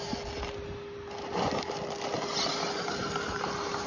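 Electric RC rock crawler creeping over rock: a steady whine from its motor and drivetrain, with its tyres scraping on stone and a louder knock about one and a half seconds in.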